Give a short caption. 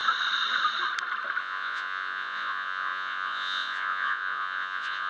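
Underwater sound of a scuba diver breathing through a regulator, heard through the camera housing.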